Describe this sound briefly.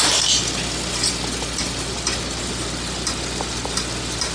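Metal fork stirring ground beef in a copper-coloured frying pan.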